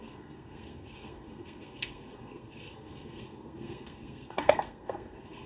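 Light clinks and knocks of kitchen utensils and containers being handled on a countertop, with a single click about one and a half seconds in and a small cluster of clicks near the end.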